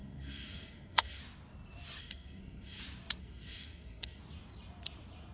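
Clear slime being poked and pressed by fingers in a plastic tub: a handful of sharp popping clicks, about one a second, between soft squishing swells.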